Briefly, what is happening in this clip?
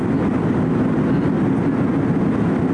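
Steady cabin noise inside an Airbus A320-200 airliner in flight: an even, deep roar of the jet engines and the air rushing past the fuselage, unchanging throughout.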